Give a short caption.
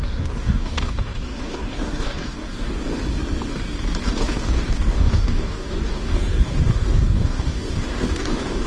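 Wind buffeting a chest-mounted camera microphone over the rumble of mountain bike tyres running fast down a grassy descent, with occasional knocks and rattles from the bike.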